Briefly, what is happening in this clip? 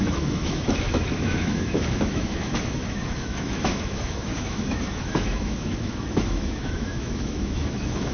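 A steam-hauled passenger train running along the track, its carriage wheels giving a steady rumble with irregular clicks over the rail joints.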